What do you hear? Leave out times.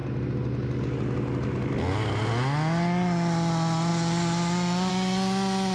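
An engine runs steadily.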